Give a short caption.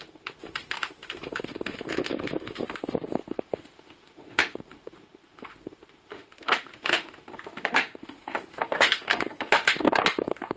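Kitten pawing and scrabbling at a plastic gallon water jug and trampling tissue paper: irregular taps and clicks on the plastic mixed with crinkling and rustling.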